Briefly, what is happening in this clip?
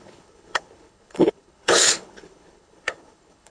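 AR-15 rifle firing 5.56 mm rounds.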